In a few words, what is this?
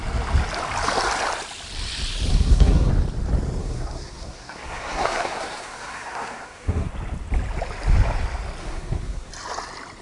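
sea waves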